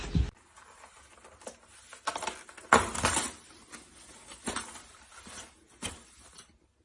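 Black kitten batting and clawing at hanging toilet paper: scattered short paper rustles and scratches, the loudest about three seconds in. A steady low hum cuts off about half a second in.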